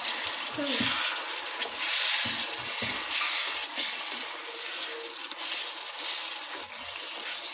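Sliced tomatoes and browned onions sizzling in hot oil in a pot while being stirred with a spatula, the frying hiss swelling with each stir.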